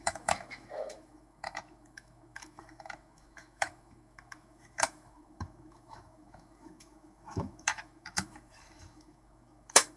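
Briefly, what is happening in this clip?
Plastic case of a Dyson DC35 vacuum battery pack being pried open with a flathead screwdriver: irregular sharp clicks, knocks and scrapes of the steel blade on the plastic and the case giving way, a few of them much louder than the rest.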